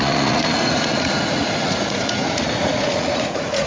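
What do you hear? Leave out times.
Battery-powered CAT ride-on toy dump truck driving on concrete.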